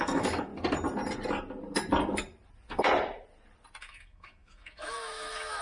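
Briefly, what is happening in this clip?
Clicks and handling clatter with a sharp knock.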